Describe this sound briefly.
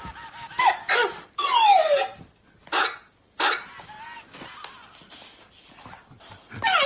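Dog-like whining yelps, each sliding down in pitch.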